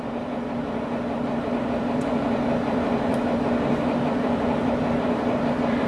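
A steady mechanical hum with a constant low tone, with two faint ticks in the middle.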